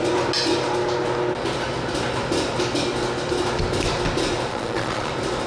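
Clinks and knocks of cups and utensils being handled over a steady background hum, with a sharp clink under half a second in and a dull thump followed by another clink about two-thirds of the way through.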